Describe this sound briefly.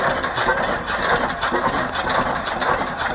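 1925 Hein 18 hp marine hot bulb engine running steadily, its regular knocking beat going on without a break.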